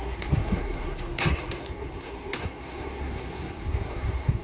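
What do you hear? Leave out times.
Hobby side cutters snipping plastic model-kit parts off their runners: a string of sharp, irregularly spaced clicks and snaps.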